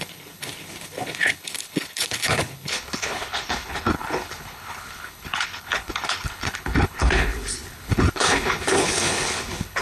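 Hands handling leather trucker wallets with brass snaps on a wooden tabletop: scattered light taps and clicks, with one dull thump about six and a half seconds in. Near the end comes a longer rustle of denim fabric being handled.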